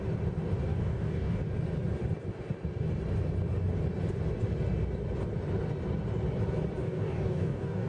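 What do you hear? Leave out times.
Empty coal hopper cars of a freight train rolling past, a loud, steady rumble of steel wheels on rail.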